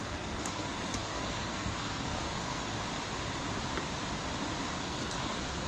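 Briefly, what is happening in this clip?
Steady hiss of heavy rain, with a few light clinks of spoons and forks on plates.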